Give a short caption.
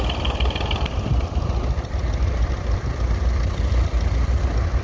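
Vintage McCormick International tractor engine running steadily under load as it pulls a plough through the soil, with a low, even throb.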